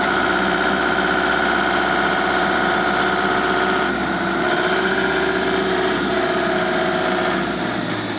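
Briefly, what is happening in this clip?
A diesel forklift running as it drives back and forth, with a steady mechanical hum whose pitch steps up and down several times.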